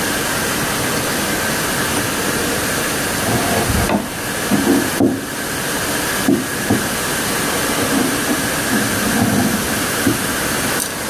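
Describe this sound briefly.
A BMW map-controlled thermostat in its metal housing handled and knocked against a wooden tabletop: scattered short knocks and clicks in several small clusters, over a steady hiss.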